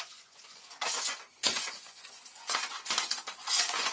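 Handling noise from assembling a pedestal heater: several short scraping, clattering bursts as the power cable is fed through the base and the hard parts knock together.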